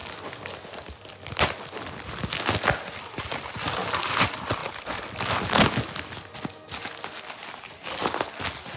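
Packaging crinkling and tearing as a parcel is opened by hand: irregular rustling and crackling, with a few louder bursts.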